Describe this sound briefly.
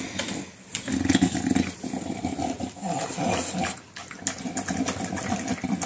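English bulldog breathing noisily and snuffling over a bowl of raw food, in irregular bursts.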